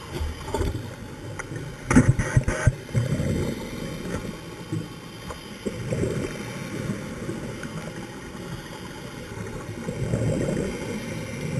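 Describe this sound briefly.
Underwater sound of a scuba diver's breathing.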